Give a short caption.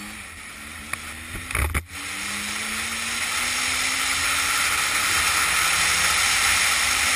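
Motorcycle engine revving up in several rising sweeps.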